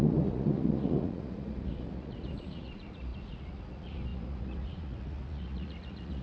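Rolling thunder from a nearby thunderstorm: a low rumble that swells about half a second in and dies away within a couple of seconds.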